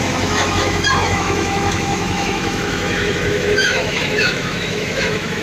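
Road-paving machinery running steadily, a road roller's diesel engine close by, giving a continuous low hum, with a few short high chirps in the second half.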